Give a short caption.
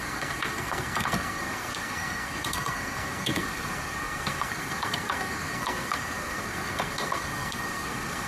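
Typing on a computer keyboard: keys clicking in irregular short clusters.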